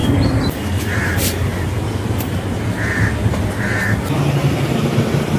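A crow cawing three short times, the second and third close together, over a steady low background hum.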